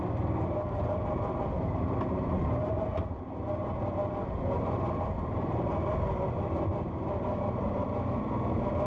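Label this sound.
ATV engine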